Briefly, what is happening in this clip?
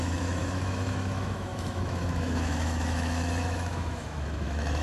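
Caterpillar D6R XL bulldozer's diesel engine working, its pitch rising and falling repeatedly under changing load.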